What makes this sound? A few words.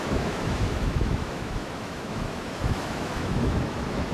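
wind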